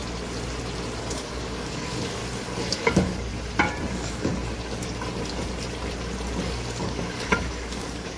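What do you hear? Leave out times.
Mash daal frying and bubbling in an aluminium pot over a gas flame as it is stirred, being browned (bhunai) until thick.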